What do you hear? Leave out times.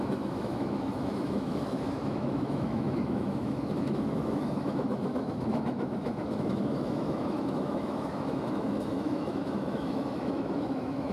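Eastbound BNSF intermodal train approaching and passing.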